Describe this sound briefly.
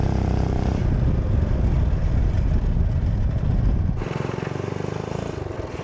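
A minibike's small engine running hard, heard close up from the bike.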